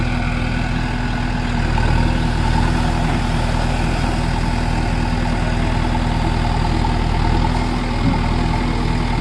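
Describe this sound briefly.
JCB 3DX backhoe loader's diesel engine running steadily while the backhoe arm digs.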